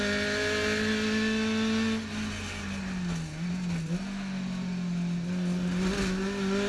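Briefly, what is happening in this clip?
A highly tuned Alfa Romeo twin-cam four-cylinder engine in a GT Junior is run hard at high revs, heard from inside the cabin. Its note is mostly held high, and it drops and climbs again several times as the revs change through the lap.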